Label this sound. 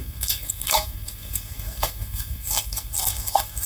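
slime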